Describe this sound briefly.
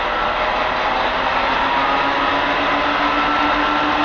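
Red-and-white locomotive approaching and passing slowly on the station tracks.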